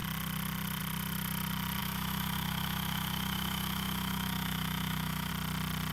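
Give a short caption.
Small brass Opitec model steam engine with a single cylinder and flywheel: a few sharp clicks.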